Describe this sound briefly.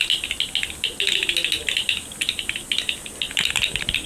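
Rainbow segmented plastic fidget toy wiggled close to a microphone.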